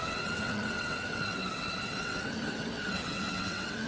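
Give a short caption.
Motor of a home-built remote-control weed trimmer whining at high speed as it cuts grass, its pitch dipping and recovering again and again.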